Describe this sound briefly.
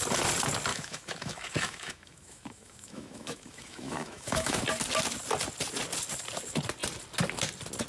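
Live fish being worked out of a nylon cast net on wooden planks.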